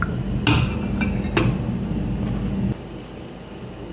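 A metal spoon clinks against a ceramic mixing bowl three times, the first the loudest, as thick yogurt is spooned into melted chocolate. A low steady hum underneath stops about three seconds in.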